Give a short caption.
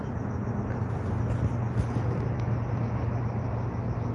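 Steady low hum and hiss of a quiet room, with faint high cricket chirping.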